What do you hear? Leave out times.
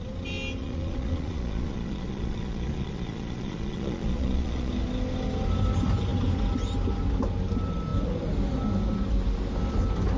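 SANY 385 excavator's diesel engine and hydraulics running under load, heard from inside the cab, as it dumps a bucket of earth into a truck and digs.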